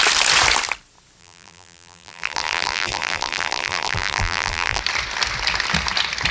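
Audience and panel applauding, a dense patter of many hands clapping. It cuts out to near silence about half a second in and resumes a second and a half later.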